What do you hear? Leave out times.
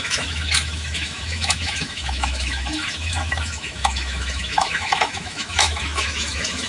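Small clicks and ticks of a screwdriver and hands working on a DJI Phantom 3 drone's plastic shell.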